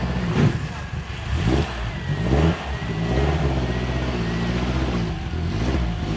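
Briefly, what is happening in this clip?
Off-road 4x4 vehicle's engine running under load and being revved, its pitch climbing and dropping again and again.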